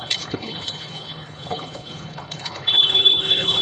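Light clicks and knocks from hands mixing marinated chicken in a steel pot, over a low steady hum. About three seconds in, a louder long steady horn tone starts and holds.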